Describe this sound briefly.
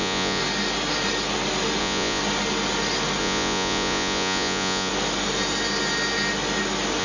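Electric wood router and shop dust extractor running together.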